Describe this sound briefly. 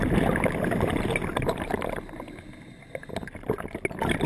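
Scuba diver's breathing through a regulator.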